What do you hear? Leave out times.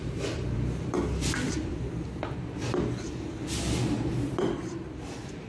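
A spoon knocking and scraping against a metal pot again and again while a whole chicken is basted with marinade.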